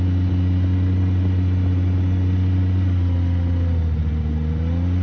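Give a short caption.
Snowmobile engine running steadily at a low cruise, heard from the rider's seat.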